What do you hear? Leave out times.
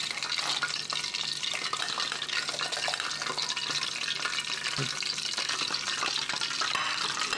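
Hot cooking oil in an electric deep fryer sizzling steadily.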